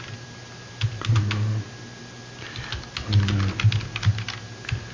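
Typing on a computer keyboard: irregular keystroke clicks as a short line of text is entered.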